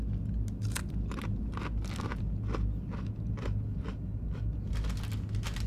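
Foil snack packet crinkling and crisps being crunched: many irregular sharp crackles over a low steady hum.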